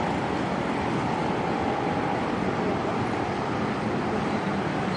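Steady road traffic noise from a busy street, with cars and motorbikes passing. A faint held tone sits over it for the first couple of seconds.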